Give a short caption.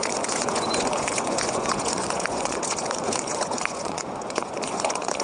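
Outdoor ambience on a soccer field: a steady rush of background noise with faint, brief calls from distant players.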